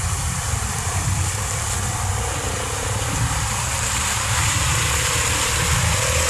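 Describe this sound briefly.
ATV engine running.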